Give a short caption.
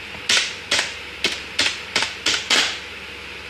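Typing on a computer keyboard.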